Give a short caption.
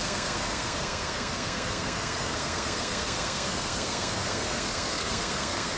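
Water pouring over a low dam spillway and running past the rocks below it: a steady, loud rush that does not change.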